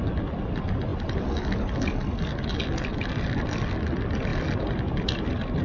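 Wind and road rumble on a bike-mounted action camera's microphone while cycling, steady throughout, with a few scattered light ticks and rattles.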